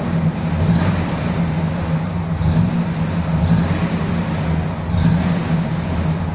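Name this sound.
car engine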